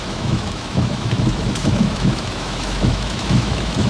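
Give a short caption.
Heavy wind-driven rain beating on a car's windshield and body, heard from inside the car: a steady hiss of rain with many short, dull low knocks throughout.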